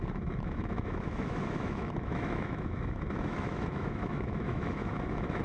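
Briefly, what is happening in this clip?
Freefall wind rushing over a helmet-mounted action camera's microphone.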